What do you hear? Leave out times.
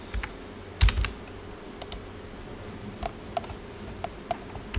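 Keys on a computer keyboard pressed irregularly, one at a time, some strokes louder with a dull thud, over a faint steady hum.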